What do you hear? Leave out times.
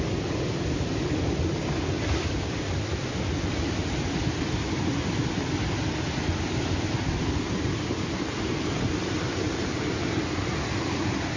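Floodwater rushing down a swollen river: a loud, steady, deep rush of water.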